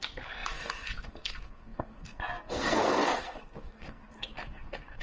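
Close-miked eating of saucy noodles: wet chewing and lip-smacking clicks throughout, with one long slurp of noodles a little before the middle.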